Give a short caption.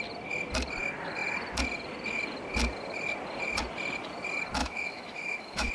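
Night ambience of crickets chirping in a steady pulse.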